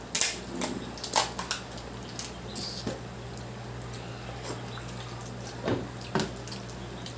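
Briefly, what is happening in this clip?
Shellfish eaten by hand: irregular short crackles, clicks and wet squishes of shells being pulled apart and chewed, over a low steady hum.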